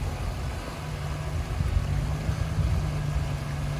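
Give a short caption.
4WD vehicle engine running steadily at low speed as it crawls through a shallow rocky river crossing, over the noise of rushing water.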